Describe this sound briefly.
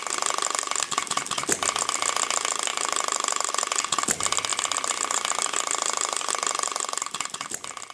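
Model Upshur hit-and-miss engine running on its standard governor weights and springs: a fast, steady mechanical clatter of ticks.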